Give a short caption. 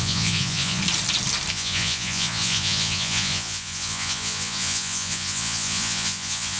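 Soya chunk balls deep-frying in hot oil: a steady, dense sizzle of bubbling oil.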